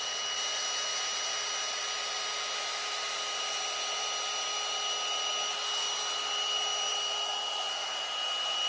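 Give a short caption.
Wish knockoff brush hair dryer (a Revlon One-Step dupe) running on high.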